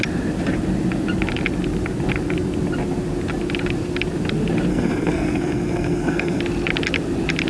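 A vehicle driving slowly on a gravel road, heard from inside the cabin: a steady low engine hum with scattered small ticks from the gravel under the tyres.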